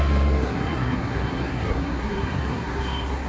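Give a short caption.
Road traffic.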